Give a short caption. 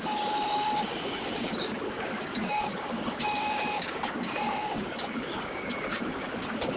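Stepper motors of a CNC hot-wire thermocol cutting machine whining in several short spells of a steady pitch, over a steady machine hum with scattered light clicks.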